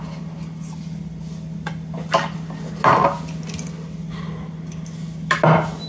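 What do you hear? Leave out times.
Objects being handled and set down on a table, with cans and a plastic cup among them: about half a dozen short knocks and clunks.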